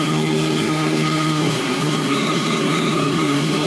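An Ultimaker 2+ 3D printer running a print: a steady machine hum of motors and fan with several steady tones, which wobble briefly a little under two seconds in.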